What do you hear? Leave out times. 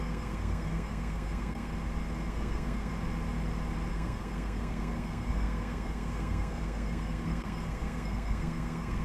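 Steady low droning hum with a faint hiss over it.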